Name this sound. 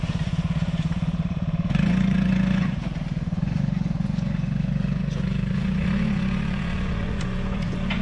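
vehicle engine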